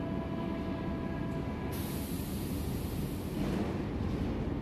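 Berlin U-Bahn F-type train running along the station platform: steady low rumble of wheels on rail, with a few steady whining tones for the first two seconds, then a high hiss for about a second and a half.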